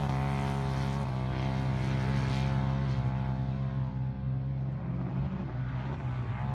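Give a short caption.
Can-Am Maverick X3 side-by-side's turbocharged three-cylinder engine running hard at high revs as it climbs a sand dune.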